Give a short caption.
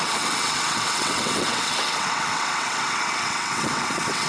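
Close-by rail machinery passing, a steady rushing rumble.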